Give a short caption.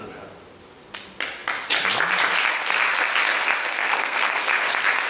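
Audience applauding.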